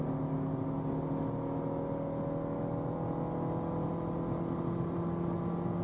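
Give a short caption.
Small car's engine heard from inside the cabin, pulling steadily with its note slowly rising as the car accelerates back up to motorway speed, over steady tyre and road noise.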